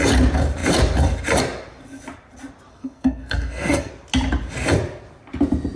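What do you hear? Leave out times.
Record 020C compass plane cutting along a curved wooden edge.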